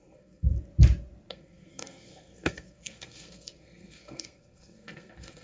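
Soft handling noises: two dull thumps about a second in, then a sharp click and faint scattered rustles and ticks as a paper instruction booklet is handled.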